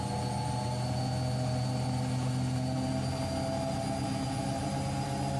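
Beko washing machine spinning at high speed in its final spin: a steady motor hum and drum rumble under a high whine that climbs slowly in pitch as the drum speeds up.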